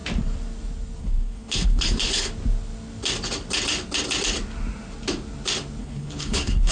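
Portable typewriter being typed on: runs of quick key clacks broken by short pauses, starting a little under two seconds in.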